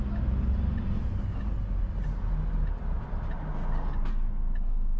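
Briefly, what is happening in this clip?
Diesel engine of a refuse collection truck running as it drives, heard from inside the cab, its low note rising and falling as it speeds up and slows.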